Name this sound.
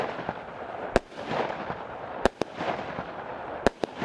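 fireworks cake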